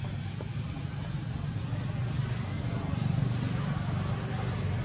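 Steady low rumble with an even hiss of outdoor background noise.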